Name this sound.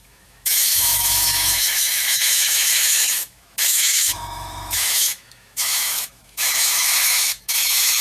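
airbrush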